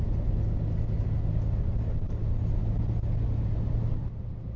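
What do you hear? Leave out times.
A bus heard from inside the cabin while it drives along: a steady low engine drone under road noise.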